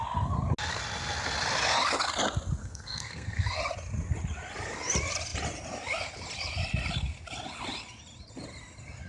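Radio-controlled off-road cars driving on a dirt track, their motors whining up and down in pitch as they speed up and slow down, with tyres scrabbling over the dirt and short knocks from landings and bumps.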